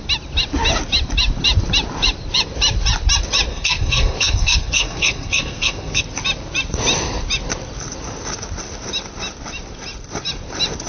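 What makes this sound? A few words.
animal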